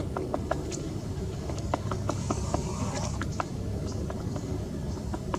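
Acorn woodpecker pecking at a palm trunk: light, irregular bill taps, a few a second.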